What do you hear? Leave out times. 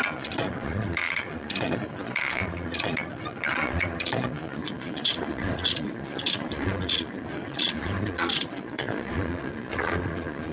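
Ratchet chain binder being cranked to tighten a tie-down chain on a truck deck.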